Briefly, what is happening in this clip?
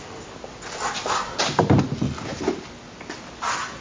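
A large thin sheet-metal panel handled and flexed over a wooden buck.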